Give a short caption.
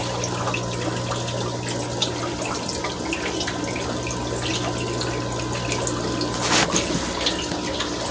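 Steady trickling and splashing of aquarium water, under a constant low electrical hum from the fish room's equipment.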